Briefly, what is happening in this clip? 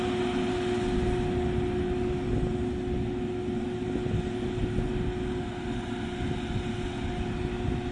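XCMG GR1803BR motor grader's diesel engine running as the grader works the road and draws away, fading gradually. A steady whine sits over the engine noise.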